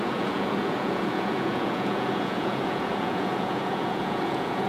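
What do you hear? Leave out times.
Steady, unchanging mechanical whirring noise with a faint hum running through it.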